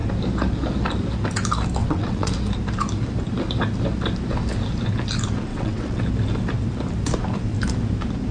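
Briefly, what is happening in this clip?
Mouth sounds of eating raw marinated shrimp: sucking at the shrimp heads and chewing, with many small irregular clicks and crackles from the shells, over a low steady hum.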